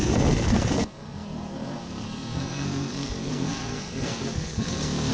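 Enduro motorcycle engine running with wind noise on the helmet microphone while riding, cut off suddenly about a second in. Then a quieter two-stroke enduro bike engine running, its pitch wavering up and down as it climbs a trail.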